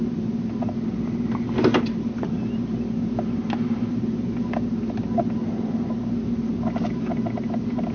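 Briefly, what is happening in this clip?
Steady low hum of room tone with scattered faint clicks and taps from handling.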